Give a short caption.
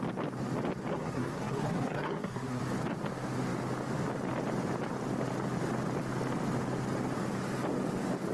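Daikin heat pump outdoor unit running steadily: fan noise with a low hum, with some wind or handling noise on the microphone.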